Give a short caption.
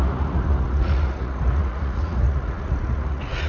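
Wind rumbling on the microphone during a bicycle ride.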